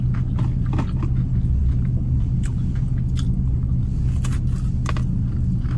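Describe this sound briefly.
A person chewing and crunching food close to the microphone: irregular small crunches and clicks over a steady low hum.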